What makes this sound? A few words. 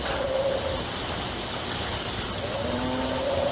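animal call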